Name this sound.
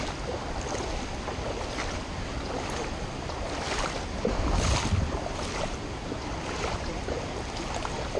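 wading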